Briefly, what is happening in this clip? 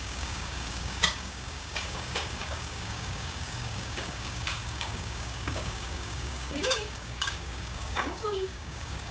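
Tomato, onion and garlic sizzling in hot oil in a nonstick frying pan. A cooking utensil stirs and scrapes against the pan in irregular clicks and taps.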